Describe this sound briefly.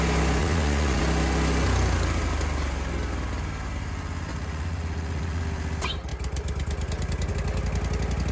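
Vermeer SC252 stump grinder running hard as its cutter wheel grinds down a tulip poplar stump.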